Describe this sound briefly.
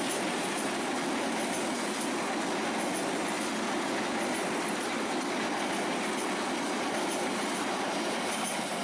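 A long passenger train hauled by a CC 204 diesel-electric locomotive passes at close range, its carriages' wheels running steadily and loudly on the rails.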